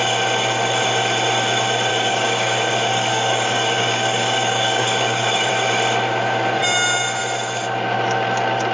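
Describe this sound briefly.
Chinese 3-in-1 mill-lathe-drill running with a steady motor hum while its boring bar cuts inside a spinning Delrin bushing blank.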